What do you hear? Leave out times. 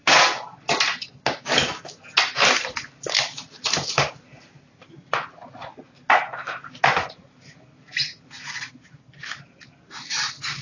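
Crinkling, crackling and rustling of plastic wrap and packaging as an Upper Deck The Cup hockey card tin is unwrapped and opened.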